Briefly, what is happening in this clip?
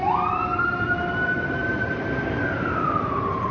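Fire engine siren (2015 KME Predator) going off as the engine pulls out.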